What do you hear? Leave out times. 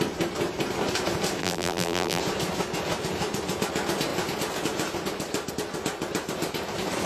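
Front-loading washing machine spinning up with a heavy weight loose in its drum, badly out of balance.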